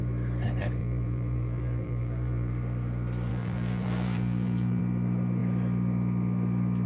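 Steady low electrical hum from running aquarium equipment, with two light clicks about half a second in.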